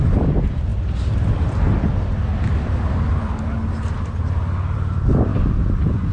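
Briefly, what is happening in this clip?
A steady low engine hum from a vehicle running nearby.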